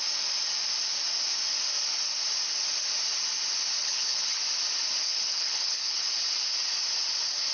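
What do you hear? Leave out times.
CNC spindle running at high speed while a small end mill cuts a pocket into a throat plate: a steady high-pitched whine over cutting noise.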